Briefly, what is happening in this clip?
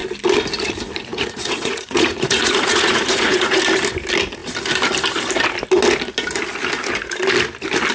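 Slate pencils being scrubbed together by hand in water in a stainless steel bowl.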